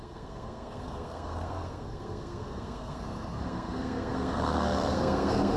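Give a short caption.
Road traffic: a car passing close by.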